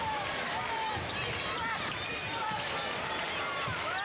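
Basketball arena crowd noise, with sneakers squeaking on the hardwood court and voices calling out during play.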